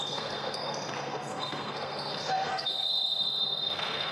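Basketball game play on an indoor court: sneakers squeaking in short high chirps and the ball bouncing. About three seconds in, a referee's whistle blows one steady blast of about a second, the loudest sound.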